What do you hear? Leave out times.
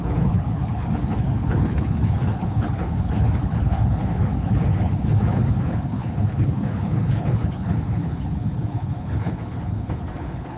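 LRT Line 1 light-rail train running and slowing into a station, heard from inside the car.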